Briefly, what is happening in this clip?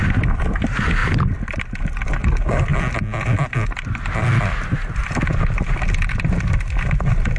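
Water sloshing and gurgling with many short knocks and splashes.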